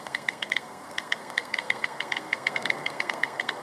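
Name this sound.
phone keyboard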